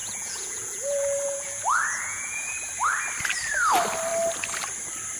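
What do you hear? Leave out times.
Wet forest ambience.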